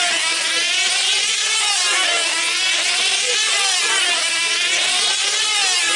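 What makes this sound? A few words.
model aircraft engine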